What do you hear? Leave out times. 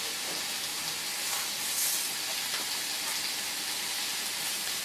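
Chicken breast cutlets frying in oil in a pan: a steady high sizzle, with scattered short knocks.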